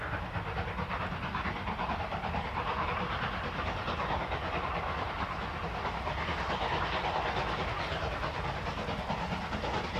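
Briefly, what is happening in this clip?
A steam locomotive working hard as it hauls a passenger train past, with exhaust steam and the rattle of the coaches on the rails.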